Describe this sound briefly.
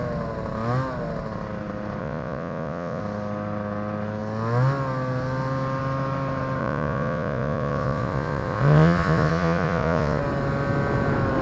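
Two-stroke Rotax 503 twin of a Polaris Indy Trail snowmobile running under way, its pitch rising and falling with the throttle.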